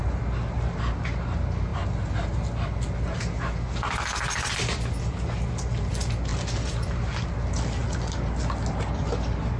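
Pit bull panting and moving about on grass, with one loud rapid rattling burst lasting about a second, around three and a half seconds in.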